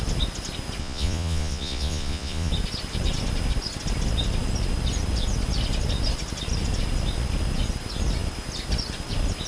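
Birds twittering, many short high notes in quick succession throughout, over a loud, uneven low rumble.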